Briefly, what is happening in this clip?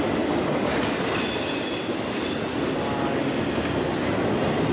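Intermodal freight train of truck trailers on flatcars rolling past at close range: a steady rumble and clatter of steel wheels on the rails.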